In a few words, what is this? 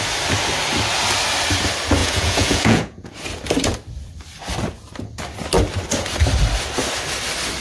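cardboard box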